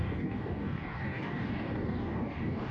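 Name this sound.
jet engine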